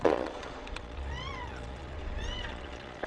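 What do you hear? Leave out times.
Maine Coon kitten mewing over and over.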